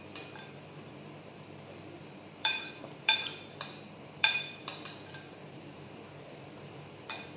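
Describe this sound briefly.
Metal spoon clinking against a white ceramic soup bowl.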